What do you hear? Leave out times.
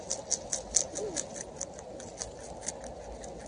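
Rabbit chewing leafy greens close up.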